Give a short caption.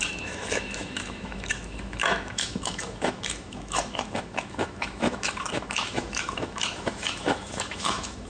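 Close-miked eating of a whole fried fish: its crisp, spice-crusted skin crackles and snaps as fingers tear it apart, mixed with crunching and chewing.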